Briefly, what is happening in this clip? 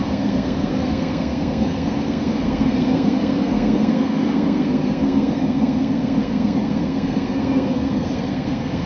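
Regional passenger train heard from inside the carriage, running steadily through a tunnel: a loud, even rumble of wheels and running gear that holds level throughout.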